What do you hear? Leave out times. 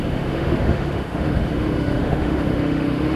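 Honda CRF230F dirt bike's single-cylinder four-stroke engine running on a trail ride, its pitch rising and falling as the throttle changes.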